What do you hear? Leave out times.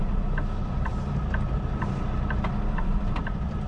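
The diesel engine of a Kenworth T680 semi truck running low and steady, heard from inside the cab while the rig backs slowly into a dock.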